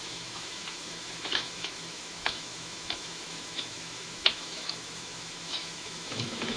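Scattered faint clicks and taps of hands handling small things on a tabletop, over a steady hiss and low hum.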